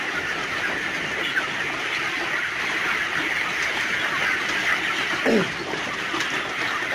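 A large flock of breeder chickens clucking and chattering together as they eat at the feeders, a steady, dense din. One brief rising call stands out a little past halfway.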